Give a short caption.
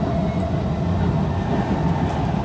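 Cabin sound of a Kawasaki C151 train running on the viaduct.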